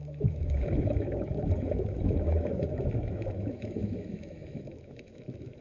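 Muffled underwater noise picked up through a camera's waterproof housing: a low rumble with a dense crackle of water and bubbles, starting suddenly about half a second in and fading toward the end.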